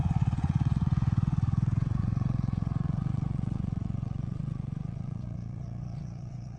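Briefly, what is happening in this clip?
Motorcycle engine running on a rough off-road track, its low pulsing note slowly fading.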